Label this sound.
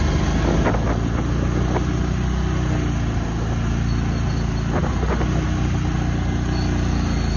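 ATV engine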